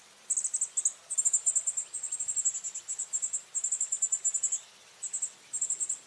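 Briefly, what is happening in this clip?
Insects trilling at a high pitch in short, irregular bursts, over and over.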